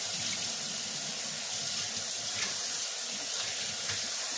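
Kitchen sink faucet running steadily while hands are washed under it, shut off suddenly near the end.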